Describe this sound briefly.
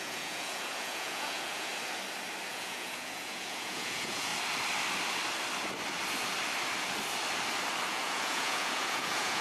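Twin Pratt & Whitney PW150A turboprop engines of a Bombardier DHC8-Q400 running.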